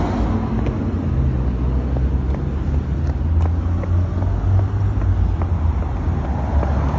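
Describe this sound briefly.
Road traffic: a steady low rumble of vehicle engines and tyres, with a continuous hum underneath.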